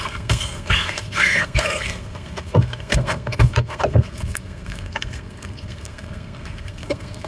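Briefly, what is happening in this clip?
Handling sounds from making thin pancakes on an electric crepe pan.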